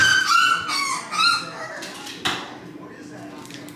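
French bulldog puppy whining from its cage: a run of short, high-pitched whines in the first second and a half, then a single sharp click about two and a half seconds in. The whining comes from a hungry puppy that smells its food being made.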